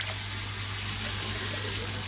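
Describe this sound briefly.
Water carrying finely ground food waste pouring steadily out of a garbage disposal's drain hose into a basin of water, with a steady low hum underneath.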